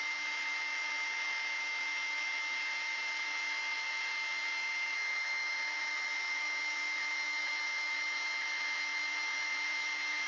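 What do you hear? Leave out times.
1.7 kW spindle of a CNC router running at speed with a 10 mm cutter milling PVC: a steady high-pitched whine over the hiss of cutting.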